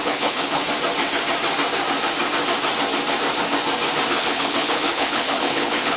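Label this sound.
steam locomotive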